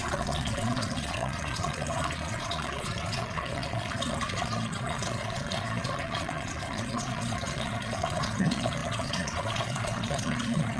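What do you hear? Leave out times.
A kitchen faucet running a thin, steady stream of water into a stainless steel sink.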